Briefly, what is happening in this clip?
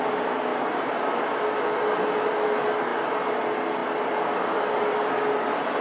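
Hoover WindTunnel upright vacuum cleaner running steadily.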